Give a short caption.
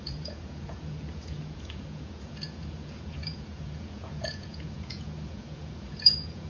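A person sipping and swallowing a drink, faint mouth and throat sounds over a low steady hum.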